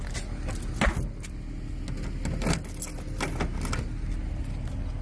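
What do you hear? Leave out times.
Clicks and knocks of a phone camera being handled and carried out of a Honda Element, with the car's door being worked and keys jangling, over a steady low hum.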